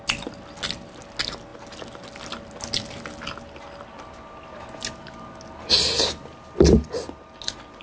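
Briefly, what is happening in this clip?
A person eating palabok rice noodles in sauce: wet chewing and mouth sounds with small clicks of a fork in the noodles.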